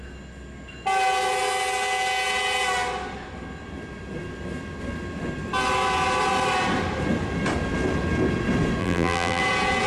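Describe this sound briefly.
Coal hopper cars of a freight train rolling through a grade crossing, their wheels clacking and rumbling on the rails.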